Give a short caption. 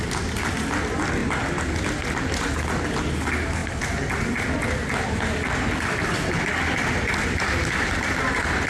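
Spectators clapping under a murmur of crowd chatter.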